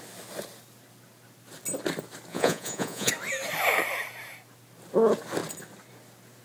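A poodle digging and pawing at bedding: uneven bursts of rustling and scratching on fabric, with a short squeaky sound partway through and a brief lower sound a little later.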